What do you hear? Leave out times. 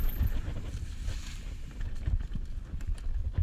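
Mountain bike riding fast down rough dirt singletrack: wind rumbling on the camera microphone, with repeated clatter and knocks as the bike hits roots and rocks.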